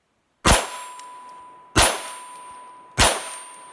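Three shots from a Calico M100 .22 LR pistol, about a second and a quarter apart. Each is followed by a steady ringing ping from the steel target being hit.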